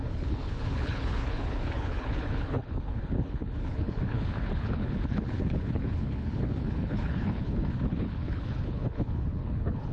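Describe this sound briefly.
Steady wind rush buffeting the microphone of a handlebar-mounted camera on a mountain bike riding fast downhill, mixed with the rumble of the tyres rolling over a gravel forest road.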